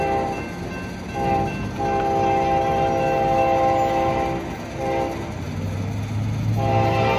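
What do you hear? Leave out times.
CSX freight locomotive horn sounding for a grade crossing in a run of blasts.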